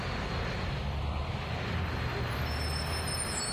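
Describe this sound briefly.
Nova Bus RTS-06 transit bus with its diesel engine running steadily as it stands at a stop.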